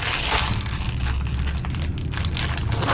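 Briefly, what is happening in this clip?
Trading-card packs and their wrappers being handled and torn open, with cards being shuffled and sorted.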